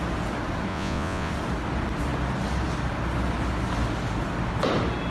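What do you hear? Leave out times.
Steady rumbling background noise.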